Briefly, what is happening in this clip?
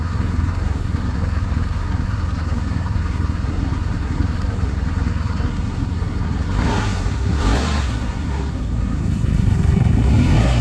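BMW R1250 GS Adventure's 1254 cc boxer twin idling in neutral.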